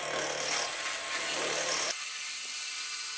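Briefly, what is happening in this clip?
Wood lathe spinning a wooden hammer-handle blank while a hand-held turning tool cuts it down to a round, a loud hissing, scraping cut.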